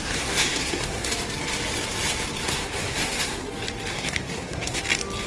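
A plastic piping bag crinkling and rustling, in irregular crackles, as it is handled and twisted closed around its filling of jam.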